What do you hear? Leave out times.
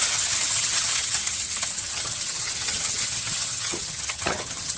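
Melted butter sizzling on a hot Blackstone flat-top griddle as it is brushed across the steel.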